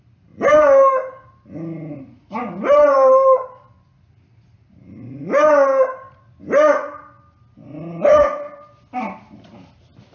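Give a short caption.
Beagle barking at a toy.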